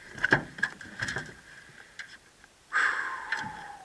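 Sharp knocks and clatter on an aluminum jon boat as a freshly landed redfish and the landing net are handled on the deck. About three seconds in comes a longer scraping sound whose pitch falls.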